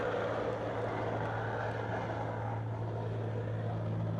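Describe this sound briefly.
Skateboard wheels rolling fast on asphalt down a steep street, a continuous rushing roar that slowly fades, with a steady low hum underneath.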